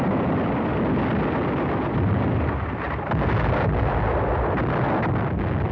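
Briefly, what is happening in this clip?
Battle sound of artillery shell bursts and gunfire.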